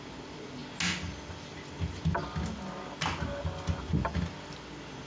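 Hand work with dough in a baking dish: oiled dough rounds being laid in and pressed flat by hand, giving a few soft taps and clicks against the dish, three of them sharper, about two seconds apart.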